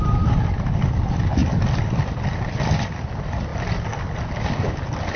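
Wire shopping cart being pushed along: a steady low rumble from its rolling wheels, with the metal basket rattling and clicking now and then.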